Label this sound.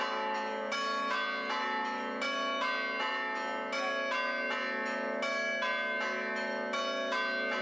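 church bell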